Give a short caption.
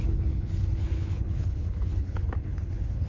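Steady low rumble of a highway bus's engine and road noise heard inside the passenger cabin, with brief crinkling of a plastic bag being handled a few times.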